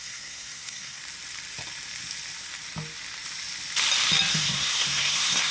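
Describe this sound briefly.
Beef chuck flap steak frying in a ribbed grill pan, later with sliced mushrooms and onion alongside.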